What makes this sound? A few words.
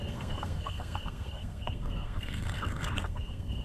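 cricket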